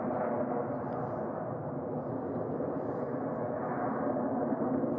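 Jet engine noise from Blue Angels F/A-18 Hornets flying nearby: a loud, steady noise with a faint tonal hum in it and no clear rise or fall.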